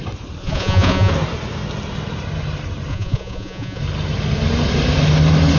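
Ford F-150 pickup's engine pulling the truck into a deep, flooded trail puddle: a short rev about a second in, then the engine note climbs slowly and gets louder near the end as the truck pushes into the water.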